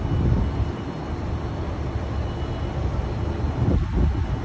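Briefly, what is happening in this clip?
Fire engine's diesel engine running close by: a steady low rumble.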